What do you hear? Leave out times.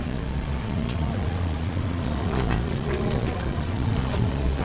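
Volvo 140 excavator's diesel engine running steadily while it scoops and moves topsoil, with a few short knocks along the way.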